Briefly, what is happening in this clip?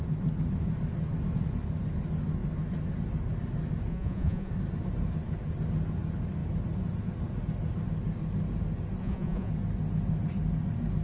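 AEG tumble dryer running with its top cover off: a steady low hum from the drive motor and turning drum.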